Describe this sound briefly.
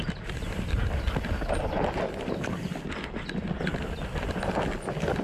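Mountain bike descending a dirt singletrack at race speed: knobbly tyres running over dirt and roots while the bike clatters and rattles over the bumps.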